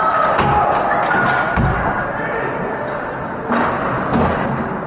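Ice hockey play at the net: five sharp knocks and thuds from sticks and puck, spread over about four seconds, over a background of voices.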